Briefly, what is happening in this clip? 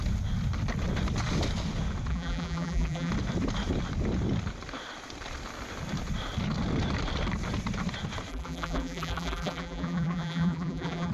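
Wind buffeting the microphone during a fast mountain-bike descent, over a steady rush and rattle of tyres and bike on a dirt trail.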